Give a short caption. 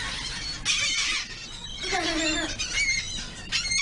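A flock of gulls calling over one another in many short, high-pitched squawks and squeals, crowding close while being fed.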